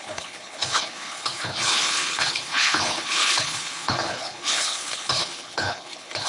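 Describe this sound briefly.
A metal spatula scrapes and stirs a mushroom stir-fry in a stainless-steel wok over a steady sizzle, in two spells of rapid strokes with quieter simmering between them.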